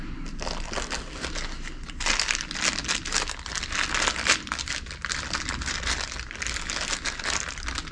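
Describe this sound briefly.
Plastic packaging crinkling in long rustling stretches as a bagged cable is handled and unpacked, broken by short knocks.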